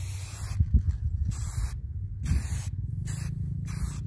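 Aerosol spray-paint can hissing in five short bursts as it sprays orange paint onto a boulder. A steady low rumble sits underneath, and there is a dull knock about a second in.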